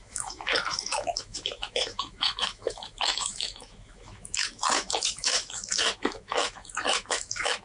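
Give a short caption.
Close-miked eating: a person chewing with many wet mouth clicks and crunches.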